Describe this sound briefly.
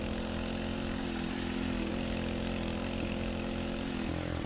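The 79cc four-stroke engine of a Phatmoto Rover motorized bicycle, its governor removed, running steadily under load while being ridden.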